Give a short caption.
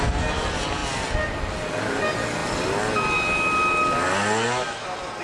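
Honda NSR250R's two-stroke V-twin revving hard and dropping back over and over.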